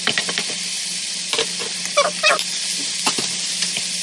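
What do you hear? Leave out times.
Vegetables and rice sizzling in a nonstick frying pan, a steady hiss under many quick clicks and taps as a wooden spatula stirs and scrapes against the pan.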